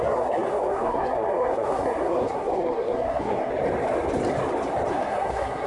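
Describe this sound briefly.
Steady running noise of a moving Aeroexpress electric train heard from inside the passenger car: an even, unbroken rush of wheels on rails.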